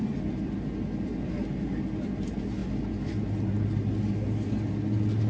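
Boeing 777-300ER cabin hum from the GE90-115B engines at taxi power, a steady low drone that grows louder near the end, with a few faint ticks.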